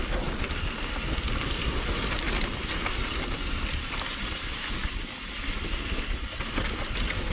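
Wind buffeting the microphone as a mountain bike rolls down a dirt trail: a steady low rumble with a few faint ticks and rattles over it.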